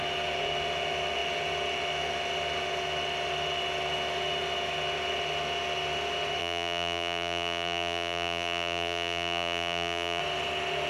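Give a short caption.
Mini mill spindle running at about 1500 RPM, with a half-inch three-flute end mill cutting a groove. It makes a steady motor hum with several fixed tones, even in level throughout the pass.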